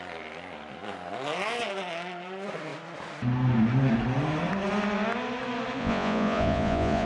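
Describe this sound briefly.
Toyota GR Yaris Rally1 rally cars, with 1.6-litre turbocharged four-cylinder engines, driven hard past at close range in several passes. The engine revs up through the gears and drops off on braking for corners, with sharp cracks from the exhaust among the gear changes.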